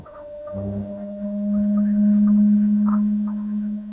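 A faint, steady low hum with fainter higher overtones, growing a little louder in the middle and fading toward the end.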